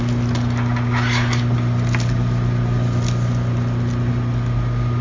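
A steady low electric hum runs throughout, with soft rustling and a few light clicks as cotton muslin fabric is shifted and smoothed by hand.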